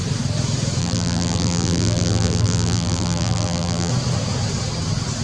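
Steady low rumble of a motor vehicle engine running, swelling slightly a couple of seconds in.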